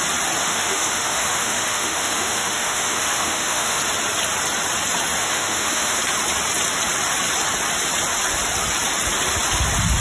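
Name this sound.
rain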